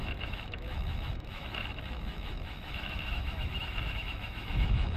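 Wind buffeting the microphone, a fluctuating low rumble, with a faint high whir coming and going.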